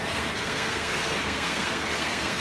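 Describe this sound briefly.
Automatic horizontal hydraulic baler for waste carton running: a steady mechanical din.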